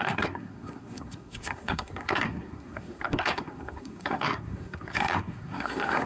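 Cast net's lead weights clacking and knocking against wooden deck boards as the net is handled, in irregular clatters about once a second, the loudest about two seconds in.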